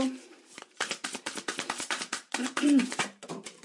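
A deck of tarot cards shuffled by hand: a quick run of light card flicks and taps, starting about a second in after a throat-clear.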